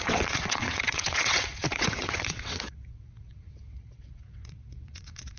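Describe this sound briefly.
Plastic toy capsule packaging being unwrapped by hand.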